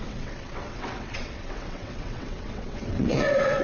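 Hushed church room tone during a pause for silent prayer, then near the end a short cough from someone in the room.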